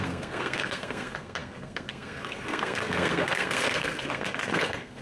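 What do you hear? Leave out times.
Crinkly plastic snack bags crackling and rustling as they are handled, one a bag of dried squid being reached into.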